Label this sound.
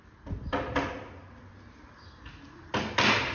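hammer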